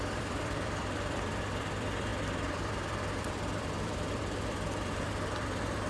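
A steady low hum of room background noise, even throughout, with its weight at the bottom end.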